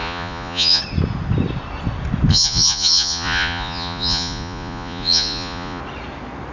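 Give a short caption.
Galah cockatoos calling over and over in flight: many short, high chirping calls.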